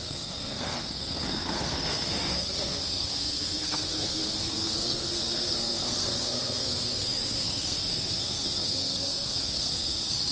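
Steady chorus of rainforest insects, several high-pitched trilling bands held unbroken throughout.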